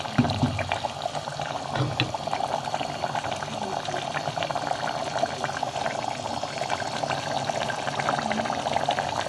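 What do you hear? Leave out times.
Meat frying in oil in a clay pot (handi), a steady sizzle of dense crackling and bubbling that grows slightly louder. This is the bhuna stage: the meat's own water has cooked off and it is frying in about half a cup of cooking oil.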